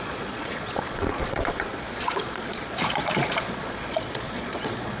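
Steady high-pitched insect trill, with a few light knocks and clicks from fishing gear being handled in a wooden boat; the sharpest pair comes about one and a half seconds in.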